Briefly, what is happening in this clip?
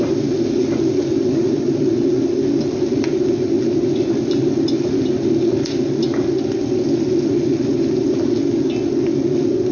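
Chopped onion, garlic and ginger sizzling in olive oil in a wok as a wooden spatula stirs them, over a steady low rush.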